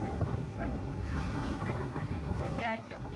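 Strong wind buffeting the microphone over breaking surf. About two and a half seconds in, a small dog yelps and barks several times in short, high, rising cries.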